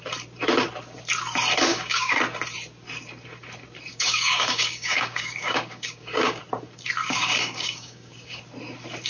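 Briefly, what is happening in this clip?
Ice being bitten and chewed close to the microphone.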